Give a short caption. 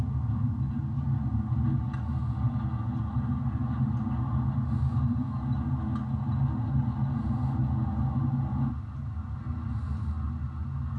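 HO scale model train running, led by a CSX SD70MAC diesel with covered hoppers: a steady low rumble and hum.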